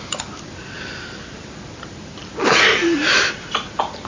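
A boy's mouth and breath sounds as he takes a spoonful of crushed chillies: a couple of small clicks at the start, then near-quiet, then nearly three seconds in a single loud, sudden burst of breath that trails off, as the chilli's heat hits.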